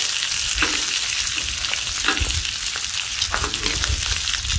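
Bacon frying on a flat-top griddle: a steady sizzle of hot fat with scattered crackles and pops.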